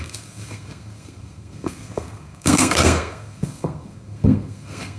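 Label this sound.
plastic wrap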